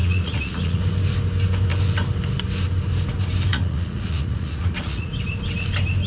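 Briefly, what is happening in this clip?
Hand tools on the rusty front driveshaft U-joint bolts of a 1956 International S-120 truck.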